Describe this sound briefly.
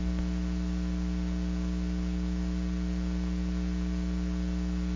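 Steady electrical mains hum with a faint hiss beneath it; nothing else is heard.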